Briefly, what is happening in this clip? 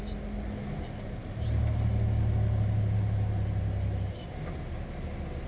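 Heavy-goods lorry's diesel engine rumbling, heard from inside the cab.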